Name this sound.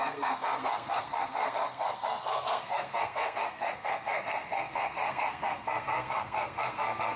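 model train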